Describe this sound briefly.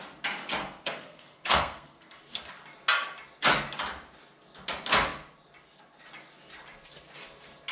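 Steel Dell ReadyRails sliding server rail being pushed and worked against a threaded rack post: irregular metal clicks and clanks with a few longer sliding rasps. The rail's latch is not locking into place.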